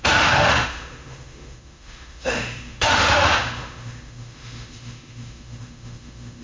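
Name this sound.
punch pads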